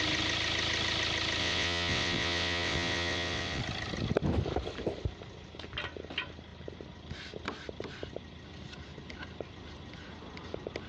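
Common-rail diesel engine idling steadily with a constant hum and hiss. About four and a half seconds in comes a short rustling clatter, after which the engine sound drops much quieter, leaving scattered light clicks.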